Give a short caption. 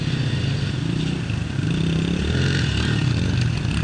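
Two small dirt bike engines running as the bikes ride around, the revs rising and falling.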